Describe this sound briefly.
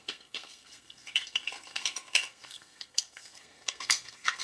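Plastic parts of a hand-turned Play-Doh chip extruder clicking and scraping as it is put back together and twisted.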